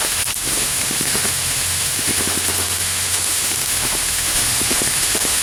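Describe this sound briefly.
Steady rain falling, with many individual drops ticking close by and a few louder drop hits standing out now and then.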